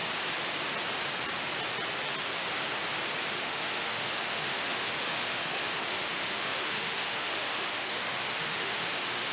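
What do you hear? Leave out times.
Heavy rain pouring down in a steady, dense hiss that neither builds nor lets up.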